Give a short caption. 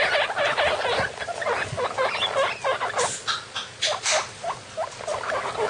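Baby guinea pigs squeaking, several at once, in a fast, almost continuous stream of short high calls with a couple of brief lulls.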